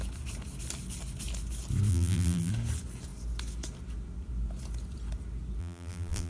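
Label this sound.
card pack wrapper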